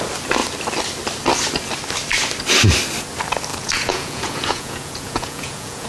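A person chewing a mouthful of crispy pan-fried turkey, stuffing and mashed-potato cake with bacon, close to the microphone: irregular small crunches and wet mouth clicks, with one louder mouth sound about three seconds in.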